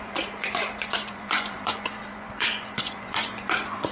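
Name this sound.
clicks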